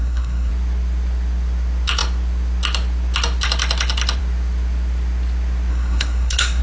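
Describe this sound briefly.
Computer keyboard keystrokes.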